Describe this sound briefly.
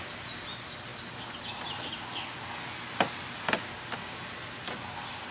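A few sharp knocks and taps as a toddler climbs onto a small plastic slide, her hands and feet bumping the hollow plastic, over a low steady outdoor background.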